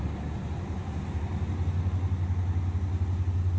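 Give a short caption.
WDP4 diesel-electric locomotive with an EMD two-stroke engine pulling away under power close by.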